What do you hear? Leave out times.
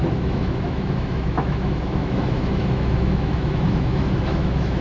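JR Central 311 series electric train running, heard from inside the carriage: a steady rumble with wheels clicking over rail joints.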